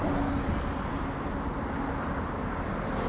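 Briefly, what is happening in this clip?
City street traffic, steady and fairly loud.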